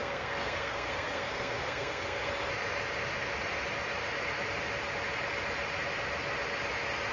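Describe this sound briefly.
B-52 bomber cockpit in flight: a steady rushing drone of engines and airflow.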